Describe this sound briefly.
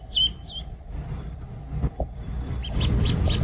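Duckling peeping.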